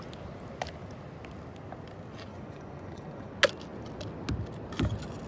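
Steady hiss of water and wind along a boat's side, with a sharp click about three and a half seconds in and two dull knocks soon after, as a hooked fish is held by the leader against the hull.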